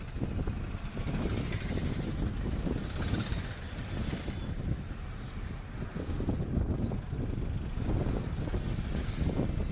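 A car driving along a road, heard from inside the cabin: a continuous low rumble of engine and tyres that swells and dips unevenly.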